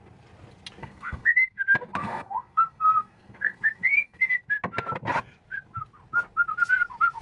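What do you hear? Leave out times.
A person whistling a wandering tune, with several sharp knocks and clatters as plastic kitchen utensils are hung in a wooden rack.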